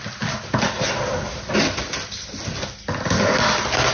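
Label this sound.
dog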